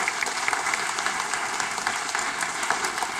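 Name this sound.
applause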